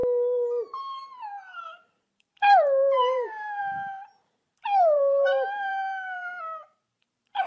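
Puppy howling: three long howls of about two seconds each, each sliding down in pitch at the start and then holding, with a shorter howl starting near the end.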